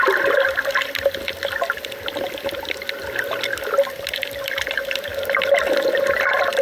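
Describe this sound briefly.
Muffled underwater water sounds through a waterproof camera housing.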